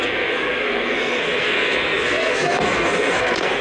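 Steady studio audience laughter, with two short knocks close together near the end.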